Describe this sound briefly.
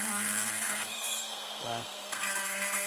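Fein oscillating multi-tool running at its slowest speed with a metal-cutting blade, buzzing as it grinds through a hardened steel screw.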